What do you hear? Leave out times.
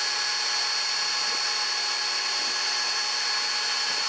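Lodge & Shipley engine lathe running with a boring bar cutting dry into the cast iron hub of a flat belt pulley: a steady machining noise with high steady whining tones and scattered ticks, more frequent later on, as the tool works through the rough, interrupted bore of the casting.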